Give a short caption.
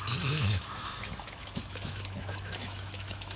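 Dog licking a newborn puppy: wet lapping and smacking sounds over a steady low hum.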